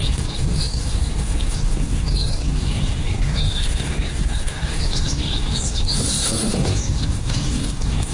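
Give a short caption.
Outdoor ambience of small birds chirping on and off, with the scratching of a small hand cultivator working through soil in a garden bed.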